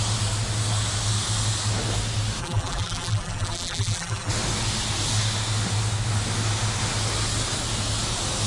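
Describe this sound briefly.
Walcom Carbonio Evo gravity-feed spray gun with a 1.2 tip, fed at 30 psi, hissing steadily as it sprays a coat of paint in passes, the hiss swelling and easing slightly as it goes. A steady low hum sits underneath.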